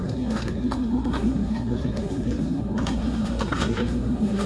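Hands working salt and a wet ground-garlic marinade into small raw mojarras, with scattered soft wet squelches and clicks over a steady low hum.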